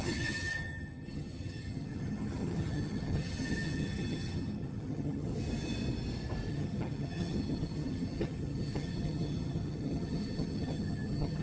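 Passenger train running through a curve, heard from on board: a steady rumble of wheels on the rails, with high-pitched wheel squeal from the curve coming and going, loudest about half a second in.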